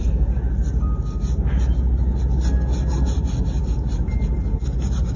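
Steel nib of a Lamy fountain pen scratching across rough, textured watercolour paper in quick, short hatching strokes, one stroke after another, over a low steady hum.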